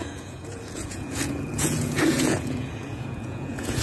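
Handling noise from a phone camera brushing against clothing: soft rustling, with a few brief scuffs in the middle.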